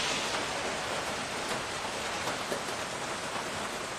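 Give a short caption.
Steady rain falling, an even hiss with many close drops ticking.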